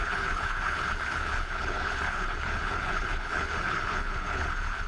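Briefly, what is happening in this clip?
Kawasaki Ninja 250 motorcycle engine running at a steady cruising speed, mixed with heavy wind noise on a helmet-mounted camera.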